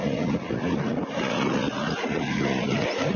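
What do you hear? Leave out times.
Cheetah 16-inch 127cc push mower's small petrol engine running steadily as it is pushed across the lawn cutting grass.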